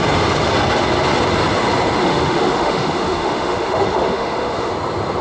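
Caledonian Sleeper coaches rushing past at speed on the rails, the noise fading steadily as the tail of the train draws away.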